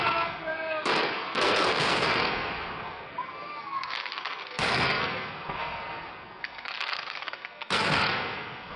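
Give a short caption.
Fireworks display.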